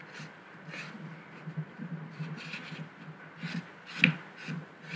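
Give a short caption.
Cotton swab rubbing and pressing a thin adhesive keyboard template down around the keys of a calculator: irregular soft taps and scratchy rubbing.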